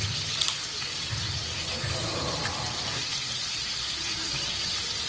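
Seasoned food sizzling in a cooking pot, a steady hiss, with a sharp click about two-thirds of a second in.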